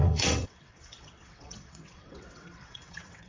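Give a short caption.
Food-preparation handling sounds.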